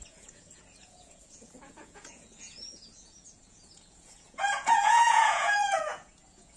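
Rooster crowing once: a single loud call of about a second and a half, starting a little past the middle.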